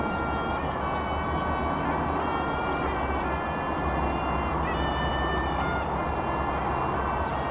金獅步道, 新竹縣湖口鄉 - traffic sound
Near high-speed railroads, traffic sound, birds sound, Suona
Zoom H2n MS+XY
Hsinchu County, Taiwan, 12 August 2017